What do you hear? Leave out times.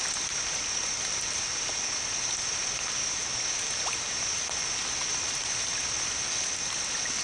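Light rain falling: a steady hiss with scattered drops ticking, and a few sharper taps now and then.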